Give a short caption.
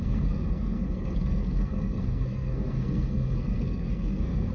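Dodge Grand Caravan driving on a gravel road, heard from inside the cabin: a steady low rumble of engine and tyres on gravel, with a few short knocks scattered through.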